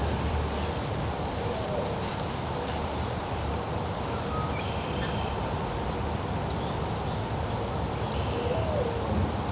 Ken Euers Nature Area, Green Bay, WI, USA - Rattling reeds and melting snow
Brown County, Wisconsin, United States of America